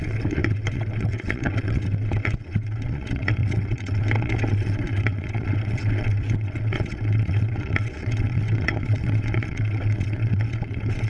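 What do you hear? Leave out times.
Road bike ridden up a steep dirt climb, heard from a camera mounted on the bike: a steady rumble of tyres on dirt and loose gravel under a constant low hum, with many small rattling clicks from the bike and its mount.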